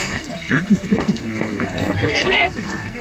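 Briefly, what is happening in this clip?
Several people's voices talking indistinctly.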